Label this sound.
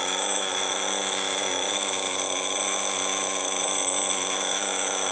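nitro RC engine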